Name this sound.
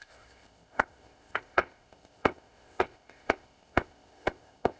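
wood pounding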